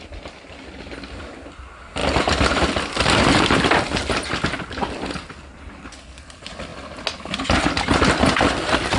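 Downhill mountain bike passing on a dry dirt trail: tyres on dirt with the chain and bike rattling in quick clicks. It swells about one and a half seconds in and fades away, then a second pass builds near the end.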